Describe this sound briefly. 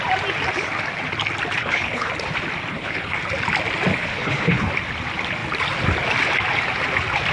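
Shallow stream running over rocks and pebbles.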